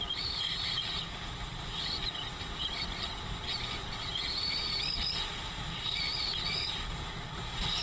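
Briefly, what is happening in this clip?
Motorcycle riding along a road: engine and wind noise on the bike-mounted camera's microphone, with on-and-off high-pitched squeals through the first two-thirds.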